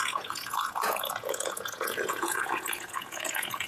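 Hot tea poured in a steady stream from a pot into a mug, splashing as the mug fills; the pouring stops near the end.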